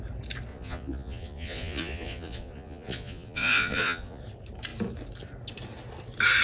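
Close mouth sounds of chewing rice and potato-cauliflower curry eaten by hand, with many faint clicks and small smacks. Two louder noisy bursts come about three seconds in and near the end.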